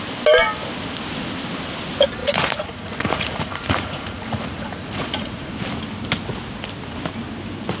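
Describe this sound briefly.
Footsteps through dry leaf litter and twigs: irregular crunches and small snaps as a person walks across the woodland floor.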